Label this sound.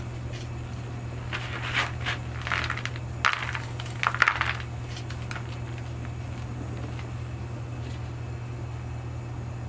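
metal scraping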